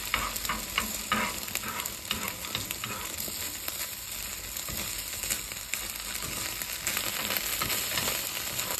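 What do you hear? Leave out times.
Beaten egg sizzling in a rectangular tamagoyaki pan as it is stirred and rolled into an omelette.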